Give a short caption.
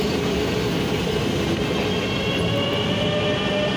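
Madrid Metro electric train in an underground station: a steady rumble throughout.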